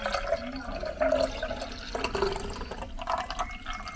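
Leftover coffee poured from a French press carafe into a small glass jar: a faint, uneven trickle of liquid.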